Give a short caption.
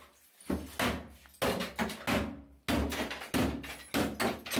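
Hammer blows smashing a bathtub's side panel to pieces, struck over and over in quick runs with short pauses, with the panel cracking and breaking apart.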